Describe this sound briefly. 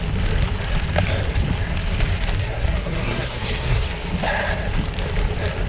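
Bicycle ridden over a rough snowmobile trail: a steady rumble of tyres and rattling frame, with wind buffeting the microphone.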